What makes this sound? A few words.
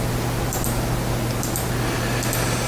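computer mouse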